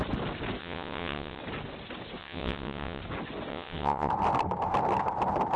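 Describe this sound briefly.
Hailstorm: wind and falling hail make a steady rushing roar.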